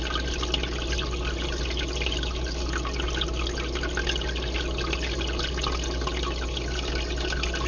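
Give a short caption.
Aquarium water circulating: a steady trickling, splashing sound over a low, steady hum.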